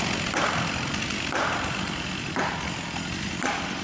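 Four sharp, ringing strikes about a second apart: blows driving felling wedges into the back cut of a large pine being felled.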